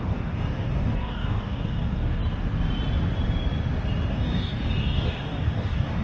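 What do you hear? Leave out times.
Busy city road traffic: a steady rumble of passing vehicles.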